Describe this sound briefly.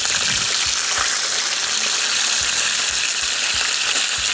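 Mackerel frying in a nonstick pan: a steady sizzle with constant spattering pops and crackles.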